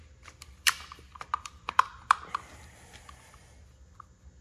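Sharp metal clicks and knocks, bunched between about one and two and a half seconds in, as a distributor is worked down into a small-block Chevy 350 and seated.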